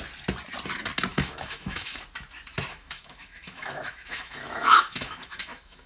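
Bulldog puppy panting and snuffling while its claws scrabble and knock against a plastic storage box, with a short whine about five seconds in, the loudest sound.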